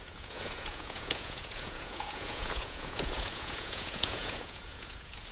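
Dry weeds and brush crackling and swishing against clothing and gear as someone pushes through thick cover on foot, with many scattered small twig snaps.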